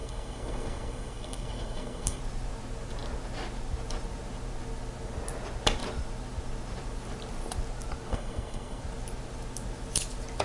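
Fingers peeling Scotch tape off a small plastic enclosure on a model locomotive chassis: faint rustling with a few sharp little clicks, the loudest about six seconds in and two more near the end, over a steady low hum.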